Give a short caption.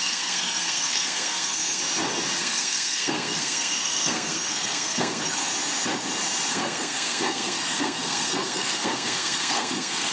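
Jet drag cars' turbine engines running at the starting line.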